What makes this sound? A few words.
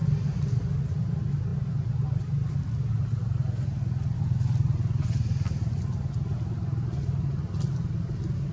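vehicle engine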